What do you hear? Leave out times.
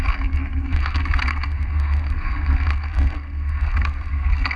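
Continuous wind rumble on the microphone of a bike riding downhill at speed, over the crunch and rattle of tyres rolling through fallen leaves and over dirt singletrack. Frequent small clicks and knocks come from the bike jolting over the trail.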